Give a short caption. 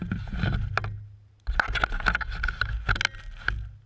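DJI Phantom quadcopter's motors and propellers whining while it sits in the grass, with a low rumble and many rapid clicks and knocks.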